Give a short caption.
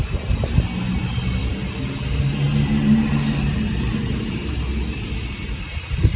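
Outdoor background noise: a low rumble with gusty bumps and a few knocks, typical of wind on the microphone and distant traffic.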